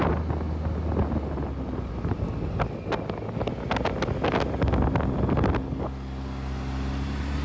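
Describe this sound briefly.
Off-road vehicle engine running steadily while being ridden.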